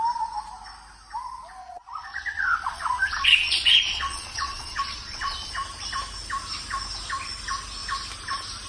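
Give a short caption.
Several birds chirping and singing, with short rapid chirps and gliding calls overlapping throughout.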